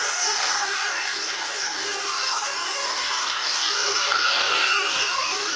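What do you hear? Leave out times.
Tomato paste masala sizzling and bubbling in oil in an aluminium kadhai, a steady frying hiss as the tomatoes' water cooks off.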